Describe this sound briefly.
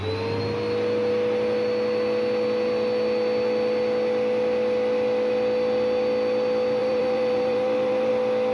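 Vacuum cleaner switched on.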